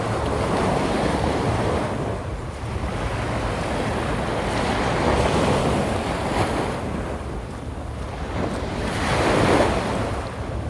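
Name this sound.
ocean waves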